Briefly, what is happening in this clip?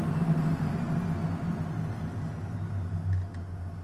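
Wind tunnel fan run up to full power.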